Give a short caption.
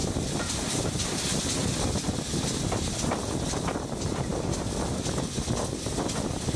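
Modified Hall 7903, a two-cylinder 4-6-0 steam locomotive, running close by with a rapid even beat over a rumble and hiss.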